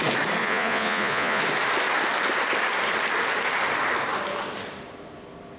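Audience applauding, dying away about four to five seconds in.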